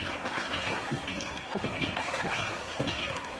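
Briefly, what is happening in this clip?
Water splashing and lapping around wooden shikara boats moving close together on the lake, with a few sharp knocks.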